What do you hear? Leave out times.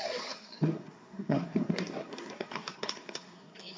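A handheld power tool motor running.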